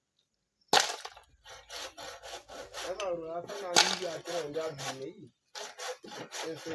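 Handsaw cutting a wooden pole in repeated rasping strokes, starting about a second in.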